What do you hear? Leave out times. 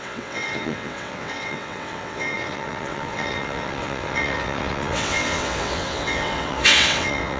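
Norfolk Southern GE Dash 9-44CW freight locomotive blowing its multi-chime air horn in long, long, short, long blasts, the pattern sounded for a grade crossing.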